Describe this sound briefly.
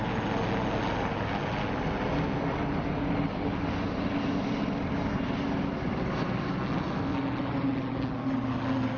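Military helicopters, Romanian Air Force IAR 330 Pumas, flying low overhead: steady rotor and turbine engine noise with a high turbine whine, the low tones sliding in pitch as they pass.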